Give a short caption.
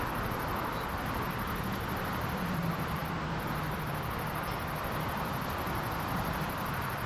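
Boeing 747-400's four jet engines at takeoff thrust: a loud, steady jet noise through the takeoff roll and lift-off.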